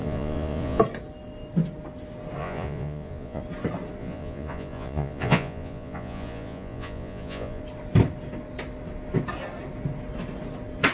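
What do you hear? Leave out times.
Kitchen cupboard doors and things being handled: a handful of scattered sharp knocks and clicks over a steady low hum.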